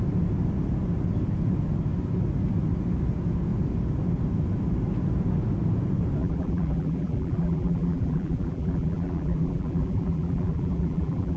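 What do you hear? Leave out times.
Steady cabin noise inside an Ilyushin Il-96-300 airliner descending on approach, heard from a seat over the wing: a low rumble of its Aviadvigatel PS-90A turbofan engines and the airflow, with a faint steady whine.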